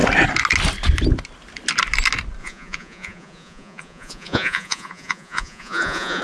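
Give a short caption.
Clicks, rattles and rustling as a freshly caught largemouth bass and a fish scale are handled in the boat.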